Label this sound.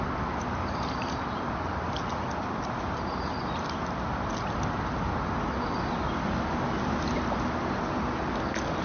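outdoor ambience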